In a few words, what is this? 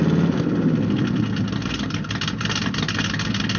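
car engine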